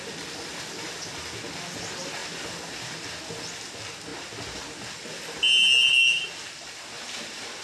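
Distant splashing of children swimming in an outdoor pool, a steady wash of water noise. About five and a half seconds in, a short high-pitched shrill tone lasting about a second rises well above it.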